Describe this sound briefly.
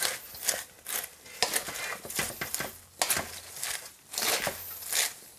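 Mixed salad greens being tossed with wooden salad servers in a large stainless steel bowl.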